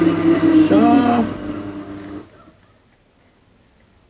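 Philips soup maker's blender motor running in its blending phase with a steady hum, stopping abruptly about two and a half seconds in.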